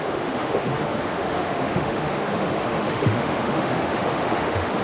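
Fast-flowing river water rushing steadily, with a faint low thump about three seconds in.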